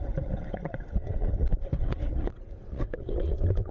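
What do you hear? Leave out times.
A boat's engine running steadily, heard through the water by an underwater camera.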